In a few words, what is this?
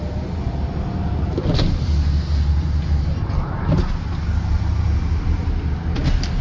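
power window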